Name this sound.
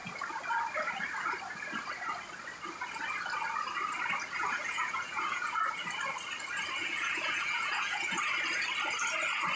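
rain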